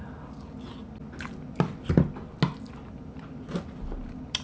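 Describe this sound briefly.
Person chewing and biting into food, a piece of meat in a green spinach sauce, with scattered wet mouth smacks and clicks over a steady low hum.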